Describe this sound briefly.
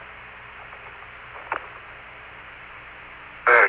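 Apollo lunar-surface radio downlink.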